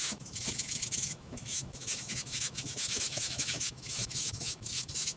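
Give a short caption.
Fine-liner pen nib scratching across paper while drawing: many strokes of varying length, some long sweeps and some quick short ones, with brief pauses between.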